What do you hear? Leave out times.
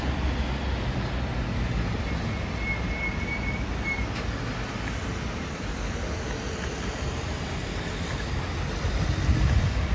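City street traffic: a steady rumble of cars going by.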